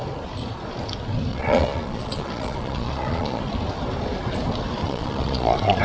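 Steady low rumble of a bicycle being ridden on a paved path: wind on the microphone and tyres rolling, with a couple of faint brief sounds about one and a half seconds in.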